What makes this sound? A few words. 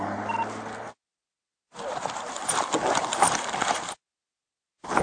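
footsteps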